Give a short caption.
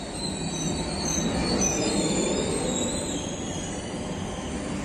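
ONCF Z2M double-deck electric multiple unit running into a station platform, with a steady rumble and thin high-pitched squeals as it slows.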